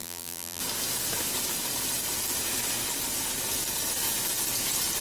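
Flour-dredged chicken pieces frying in hot lard in a stainless steel pot: a steady sizzle with fine crackling as more pieces go into the fat.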